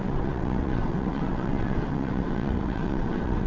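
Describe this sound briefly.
City bus running, a steady low rumble of engine and road noise heard from inside the bus.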